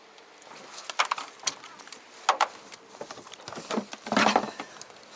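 Handling noise in a small boat: a few sharp knocks and taps, then a longer clatter about four seconds in as a hard plastic lid is lifted and moved.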